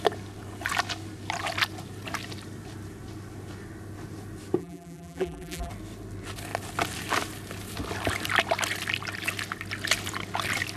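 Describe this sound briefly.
Hands squeezing and squelching a wet slurry of charcoal and sand in a plastic tub, with water sloshing.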